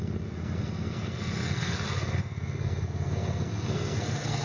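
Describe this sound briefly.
A procession of motorcycles and motor trikes riding past one after another, their engines running continuously and swelling as each machine comes close.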